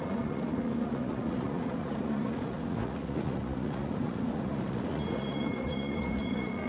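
Streetcar running on its rails with a steady rumble. From about two-thirds of the way through, a bell rings repeatedly.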